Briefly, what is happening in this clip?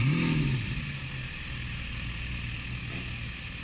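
Kawasaki ZX-6R's 600cc inline-four idling, with three quick throttle blips.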